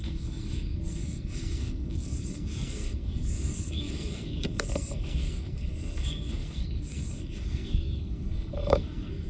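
Tabby-and-white cat purring close to the microphone while a hand strokes its fur, with a soft rustle at each stroke. A brief, louder sound comes about eight and a half seconds in.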